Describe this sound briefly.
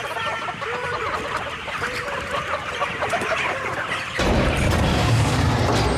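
A large flock of broiler chickens in a crowded poultry shed, many overlapping clucks and cheeps.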